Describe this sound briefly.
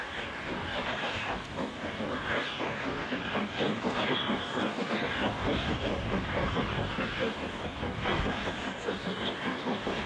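Small steam tank locomotive hauling a train of coaches, its exhaust beating in a quick steady rhythm with wheel and rail clatter and steam hiss. The sound grows steadily louder as the train approaches.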